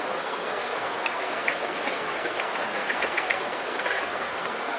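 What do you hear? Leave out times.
Steady rushing of running water, like a waterfall or stream, loud and unbroken.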